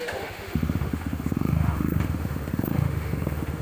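Close-up dirt bike engine running with rapid firing pulses. It picks up loudly about a second in and revs up and down in several swells.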